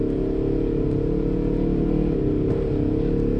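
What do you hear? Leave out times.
Polaris RZR side-by-side engine running at crawling speed and revving up and down as it climbs a rough, rocky trail.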